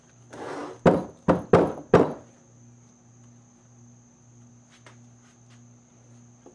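Four sharp taps in quick succession on a valve spring compressor bolted over the valve springs of an LS 243 cylinder head, knocking the valves down so the keepers come free, after a brief rustle.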